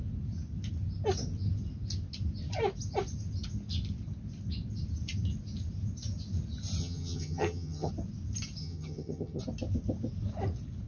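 Short, falling animal calls, about seven of them at irregular intervals, over a steady low rumble, with light clicks and clinks of spoons against metal bowls.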